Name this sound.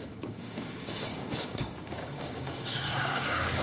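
cats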